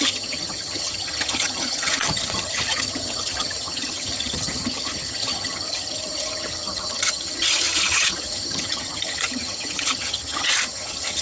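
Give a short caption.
Water splashing, trickling and dribbling in short, irregular bursts, with sharp clicks and knocks among them.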